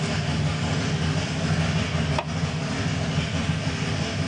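A steady low machine hum, with a single sharp click about halfway through. The click is a torque wrench clicking as a flywheel bolt reaches its set torque.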